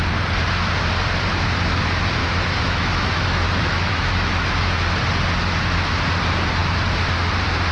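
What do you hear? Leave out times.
Cessna 140A light aircraft heard from inside the cabin: its single piston engine runs at steady power, a constant low drone under loud, even wind hiss, with no change in pitch or level.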